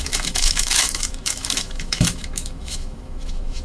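Foil trading-card pack wrapper being torn open and crinkled in gloved hands: dense crackling for the first second and a half, then sparse rustles, with one soft knock a little after two seconds.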